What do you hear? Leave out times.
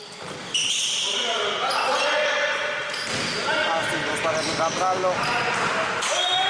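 Basketball game in a large gym: a ball bouncing on a wooden court and players' indistinct voices calling out, echoing through the hall.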